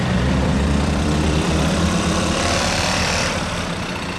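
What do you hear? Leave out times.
Cars pulling away and accelerating past one after another, engine pitch rising.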